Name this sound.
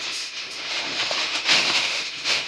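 room ambience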